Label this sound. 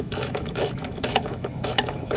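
ratchet wrench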